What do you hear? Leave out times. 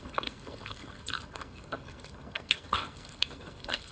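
Close-miked mouth sounds of a person biting and chewing roast Orléans-style chicken wings: irregular small clicks, smacks and crunches of skin and meat.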